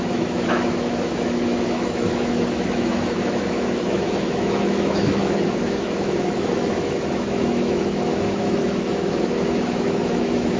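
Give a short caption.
Factory machinery running, most likely the large plastic injection moulding machine: a steady drone of several low tones over an even hiss.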